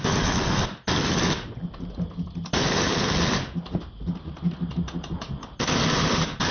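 Pneumatic impact wrench on a long extension hammering in several bursts, with short breaks, at a seized front-suspension bolt that will not come free.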